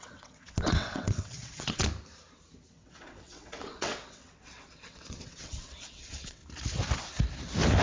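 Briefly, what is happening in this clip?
Handling noise at a kitchen counter: several sharp knocks and thunks.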